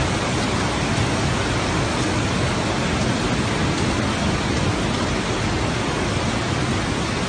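Steady storm noise of strong wind and heavy rain, an even rushing hiss with no breaks.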